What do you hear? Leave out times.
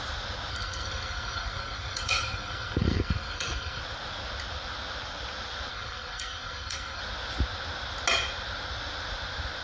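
Cheese knives and a fork being handled and set down: scattered light metal clinks and taps, a dozen or so at irregular intervals.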